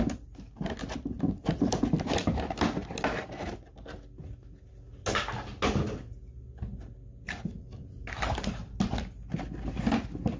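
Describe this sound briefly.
Hard plastic storage tray being handled, trimmed with a hobby knife and set into a toy footlocker: irregular plastic clicks, knocks and short scrapes, some louder knocks among them.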